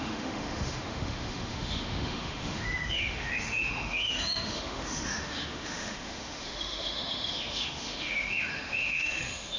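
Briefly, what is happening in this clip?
Songbirds singing in short bouts of quick chirping phrases over a steady low background hum.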